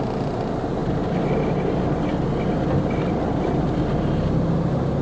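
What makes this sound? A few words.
car interior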